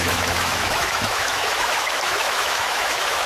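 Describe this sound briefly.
Shallow, rocky stream running: a steady hiss of flowing water, with a few faint ticks.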